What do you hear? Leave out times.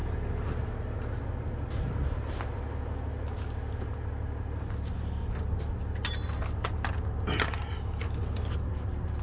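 Heavy truck engine idling steadily.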